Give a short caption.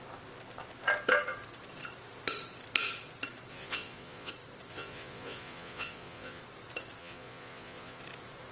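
Small metal saucepan clanking as a baby bangs it down and strikes its upturned base like a drum.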